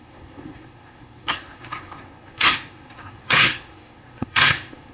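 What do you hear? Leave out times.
Majorette Jeep Cherokee die-cast toy car handled on a wooden tabletop.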